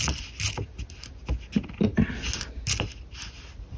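Pennies clicking against one another as fingers slide them one at a time off a stacked row: a series of irregular light clicks.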